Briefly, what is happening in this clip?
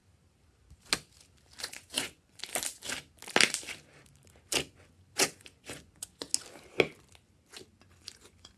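Hands squeezing, stretching and pressing glossy slime, with irregular sharp, wet clicking pops as air pockets in the slime burst.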